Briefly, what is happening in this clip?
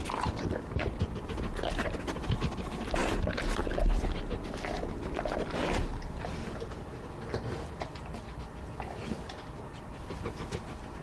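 A yellow Labrador retriever licking a wet wooden board up close, with many small wet clicks and smacks and bouts of panting, and a few dull low bumps against the board.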